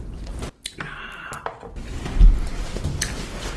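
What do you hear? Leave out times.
Close-miked eating sounds: wet chewing and biting of soy-sauce-marinated seafood, with irregular clicks and clinks of cutlery and dishes.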